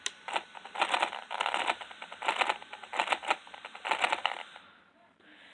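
Brushless RC car motor clicking and stuttering in short bursts as throttle is applied, without spinning up; the owner suspects the motor is fried.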